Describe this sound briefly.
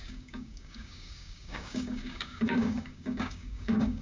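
Shears clipping through the joint and bone of an armadillo's leg: a few sharp snaps and clicks.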